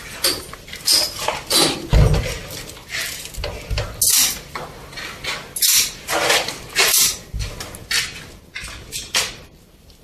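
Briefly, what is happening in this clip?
Irregular sharp knocks and clicks, scattered unevenly.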